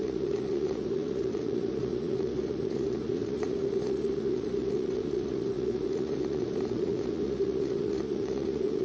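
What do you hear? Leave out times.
Steady drone of a car driving at road speed, its tyre and engine noise heard from inside the car, unchanging throughout.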